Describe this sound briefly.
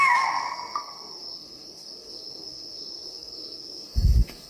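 Wild animal calls.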